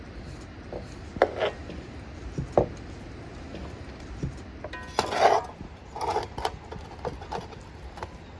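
Scattered light knocks of glasses and tableware on a wooden table, then crackling crunches, loudest just past the middle, as a knife cuts through the crisp pastry crust of a lamb and potato pie in a metal pan.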